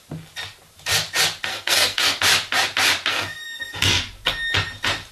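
Cordless drill working into the edge of 18 mm plywood: a run of rasping scrapes as the bit cuts the wood, with a steady motor whine from about three and a half seconds in.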